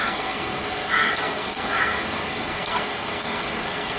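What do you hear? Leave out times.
Sharp, separate computer mouse and keyboard clicks.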